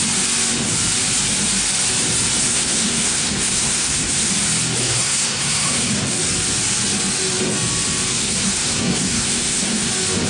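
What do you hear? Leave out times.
Large Tesla coil firing, its electric arcs making a loud, steady hissing buzz with a few faint steady tones beneath.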